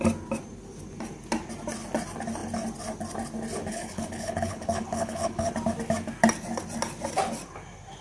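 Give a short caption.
Wire balloon whisk beating a smooth, thick frying batter in a ceramic bowl, its wires clicking against the bowl in quick, rhythmic strokes.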